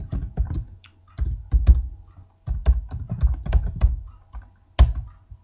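Computer keyboard typing: quick runs of keystrokes with short pauses between them, then a single harder keystroke about four and a half seconds in.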